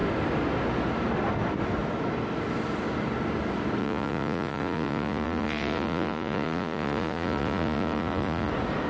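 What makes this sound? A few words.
engine rumble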